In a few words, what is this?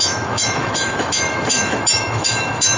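crossing bell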